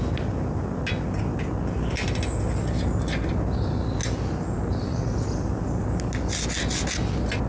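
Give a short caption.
Hand marking-out on a steel beam: faint scattered scrapes, taps and clicks of a square and pencil worked against the steel, with a few sharper clicks, over a low steady hum.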